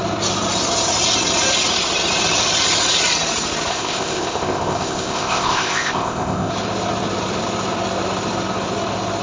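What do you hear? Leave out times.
Homemade srekel sawmill running with a steady low hum while its saw rips lengthwise through a mahogany log. There are two cutting passes.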